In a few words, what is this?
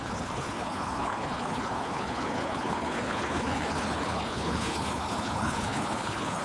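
traffic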